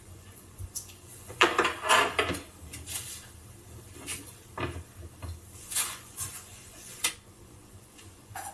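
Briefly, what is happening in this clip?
A metal spoon scraping and tapping against a plate as a soft topping is spread over a tart, in a string of short clinks and knocks.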